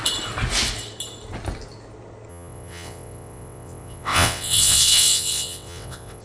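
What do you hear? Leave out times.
Two dogs play-fighting.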